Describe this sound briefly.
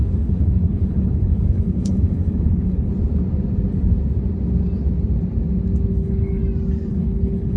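Airbus A321 cabin noise as the airliner rolls along the ground after landing: a steady low rumble from the engines and wheels.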